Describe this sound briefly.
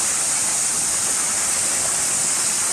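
Steady high-pitched chorus of cicadas, a continuous hiss that keeps an even level throughout.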